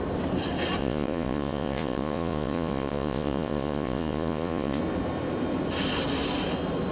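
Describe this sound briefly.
Kubota SVL75-2 compact track loader running steadily with its Skid Pro hydraulic brush-cutter head: a dense, continuous machine drone, with a few brief louder bursts as brush is struck.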